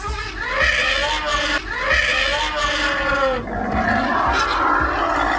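Loud, drawn-out animal calls that waver in pitch, in two long stretches, the second rougher and noisier than the first.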